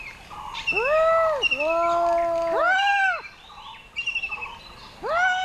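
Cats yowling at each other in a standoff: long, moaning yowls that rise and fall in pitch, one after another, with a lull in the middle. This is the threat call cats make before a fight.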